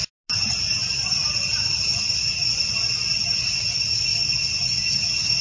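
Steady insect chorus: several high-pitched buzzing tones held constant, over a low rumble. The sound drops out completely for a moment shortly after the start.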